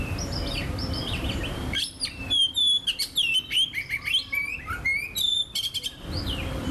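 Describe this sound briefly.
Oriental magpie-robin (kacer) singing loudly in bursts of rapid, varied whistles and chirps.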